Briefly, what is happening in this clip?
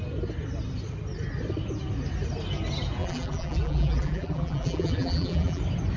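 Domestic pigeons cooing, with smaller birds chirping higher up, over a steady low rumble.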